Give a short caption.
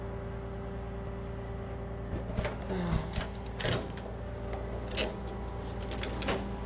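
Flatbed tow truck's engine idling steadily.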